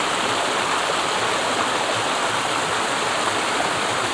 Tech Note : SP-TFB-2 binaural microphones → Sony PCM-M10, listen with headphones.
France métropolitaine, France